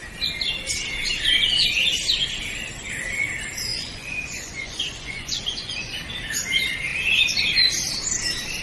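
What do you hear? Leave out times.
A chorus of small birds chirping, many short high calls overlapping almost without pause.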